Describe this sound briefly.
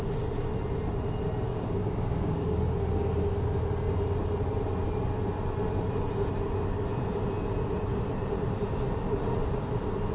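JR Hokkaido 733 series electric train running, heard from inside the car: a steady rumble of wheels on rail.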